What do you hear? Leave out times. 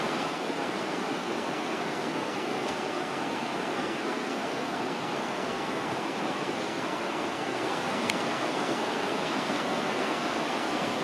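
Creek water rushing over rapids, a steady, even rush.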